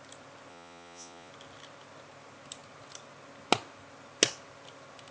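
Plastic parts of an Iron Spider-Man model kit clicking as they are handled and pressed together: a few light clicks, then two sharper snaps about three and a half and four and a half seconds in.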